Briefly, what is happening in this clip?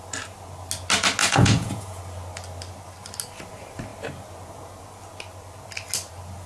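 Plastic K'nex rods, connectors and wheels being handled and snapped together: scattered sharp clicks and taps.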